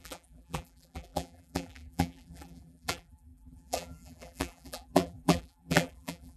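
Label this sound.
dough slapping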